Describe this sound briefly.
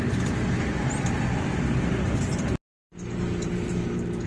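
Interior of a Hino RK8 R235 bus on the move: steady engine drone with road and traffic noise.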